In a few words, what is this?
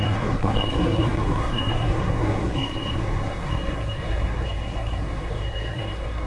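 backup alarm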